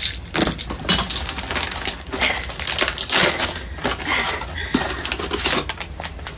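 Hands rummaging through a cardboard box of packaging: a run of rustling, crinkling paper and small plastic clicks, with one sharper knock about three seconds in.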